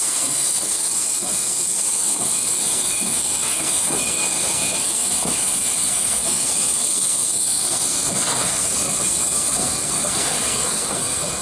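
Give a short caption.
Steam locomotive 2705, built by Hunslet as an NSW Z27 class engine, moving off slowly with steam hissing loudly from its open cylinder drain cocks, the hiss running almost without a break.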